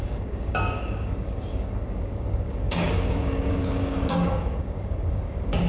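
Milk poured from a carton into a stainless steel milk pitcher, with four sharp knocks and clinks as the pitcher and carton are handled; the loudest comes about two and a half seconds in. A steady low hum runs underneath.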